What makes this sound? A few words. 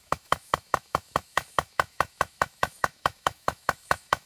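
knife chopping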